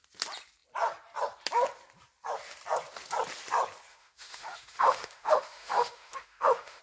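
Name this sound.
dog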